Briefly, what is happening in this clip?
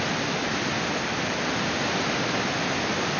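Steady, loud roar of a large waterfall and its churning rapids in heavy flow.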